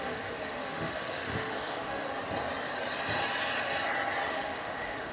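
Small steam tank locomotive running slowly away: a steady rushing sound with a few soft low beats.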